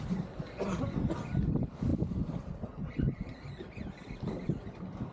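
Wind buffeting the microphone on a small open boat at sea: an irregular, gusty low rumble.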